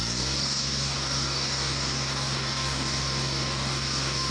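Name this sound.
tractor engine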